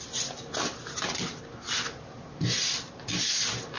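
Tarot cards being shuffled and handled by hand: a string of short papery swishes, the loudest near the end.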